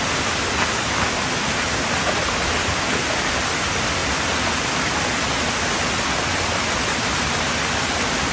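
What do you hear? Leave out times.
Water pouring over a low concrete weir into a shallow river pool.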